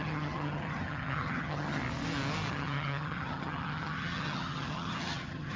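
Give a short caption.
Several dirt bike engines revving and running at once, their pitches wavering up and down and overlapping.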